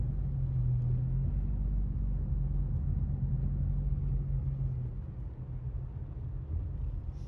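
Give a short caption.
Car engine and road noise heard from inside the cabin while driving on a wet road.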